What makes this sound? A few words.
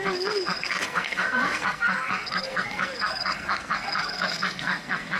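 duck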